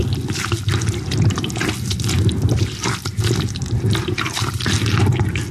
Stirring Mud in Bucket by Hand - Foley
Moving my hand around in the mud
bucket, Five, gallon, mud